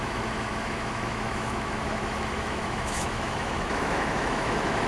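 Steady motor vehicle noise: an engine running with a constant low hum under an even rush, which cuts in abruptly at the start. A brief high hiss comes about two and a half seconds in.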